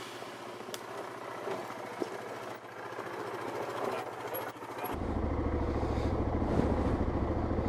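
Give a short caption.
Yamaha Grizzly 700 ATV's single-cylinder engine running slowly down a steep trail in four-wheel-drive low, growing louder as the quad approaches and passes.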